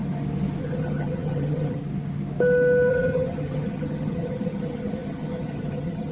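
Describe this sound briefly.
Airbus A320 cabin hum while the jet taxis.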